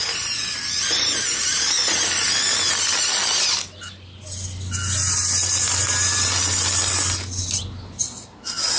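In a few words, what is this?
RC tractor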